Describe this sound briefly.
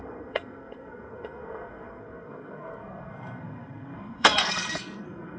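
A few faint knocks.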